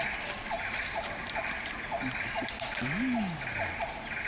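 Outdoor forest ambience: a steady high-pitched drone with a short call repeating about three times a second, and one sharp click near the middle.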